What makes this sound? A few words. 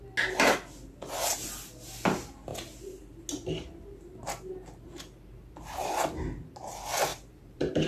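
painting tool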